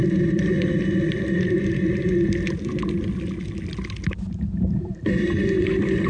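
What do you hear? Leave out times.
Underwater sound picked up by a camera under the sea.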